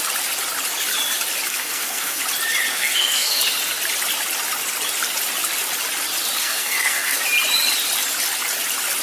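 Steady trickling water, like a small stream, with short high chirps scattered over it; it cuts off suddenly at the end.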